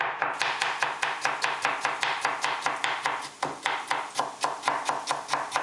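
Knife slicing raw potatoes thinly on a plastic cutting board: a quick, even run of cuts at about five a second, with a brief pause a little past halfway.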